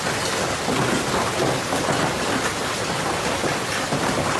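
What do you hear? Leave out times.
Heavy rain mixed with hail pelting down on the ground, a dense steady hiss with many small hits running through it.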